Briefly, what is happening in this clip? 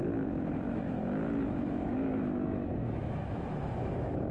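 Motocross bike engines racing at high revs, the pitch repeatedly sweeping up and down as the throttle is worked and gears change.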